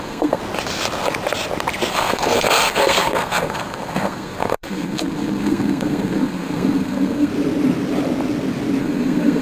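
Close rustling and irregular clicks of handling noise for about five seconds, then a sudden cut to a steady, quiet outdoor background with a low hum.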